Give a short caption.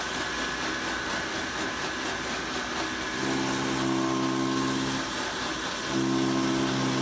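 A 9ZT-0.4 straw and grass chopper, driven by a 3 kW single-phase electric motor, runs steadily with a rushing, whirring noise.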